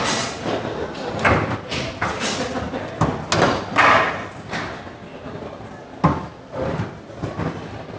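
Foosball table in play: rods sliding in and out of their bearings and the men knocking the ball about, a string of sharp clacks and sliding rushes, with the loudest strike about four seconds in.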